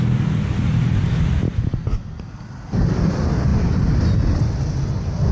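Street traffic: cars driving past close by with a steady low rumble. The sound drops away for about a second, one and a half seconds in, then comes back.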